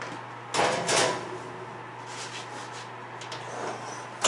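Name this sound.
oven door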